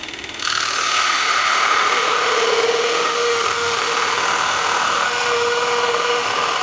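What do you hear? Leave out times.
Axminster Trade scroll saw running, its blade cutting a thick wooden block.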